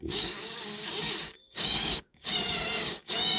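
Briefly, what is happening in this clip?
Cordless drill run in about five short bursts, its twist bit grinding into a baseplate rivet head of a diecast toy car to drill the rivet out.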